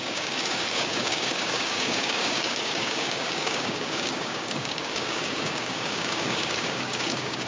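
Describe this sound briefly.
Heavy downpour drumming steadily on the car's roof and windshield, a dense hiss made of countless fine drop impacts, heard from inside the car.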